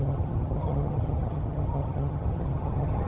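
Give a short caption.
Scania N250UD double-decker bus with its five-cylinder diesel, heard from the driver's cab while driving at speed: a steady low rumble of engine and tyres.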